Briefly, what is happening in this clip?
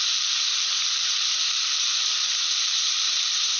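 Chicken pieces frying in groundnut oil in a kadai on a low flame, a steady sizzle, with a steel ladle stirring and scraping the pan now and then.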